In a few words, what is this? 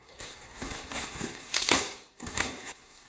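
plastic wrapping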